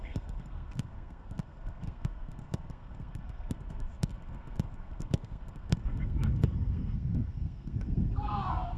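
Footballs being kicked in a passing drill: an irregular run of sharp knocks, several a second, with wind rumble on the microphone later and a voice calling near the end.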